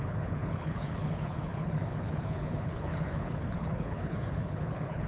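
Steady low machinery hum and rumble from a moored roro car carrier, its engines or generators running at the berth.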